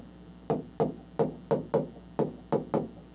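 Stylus tapping against a large touchscreen display as letters are written by hand: about a dozen short, sharp taps at uneven spacing.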